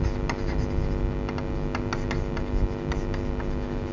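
Chalk scratching and tapping on a chalkboard as a word is written out in a run of short strokes, faint, over a low steady hum.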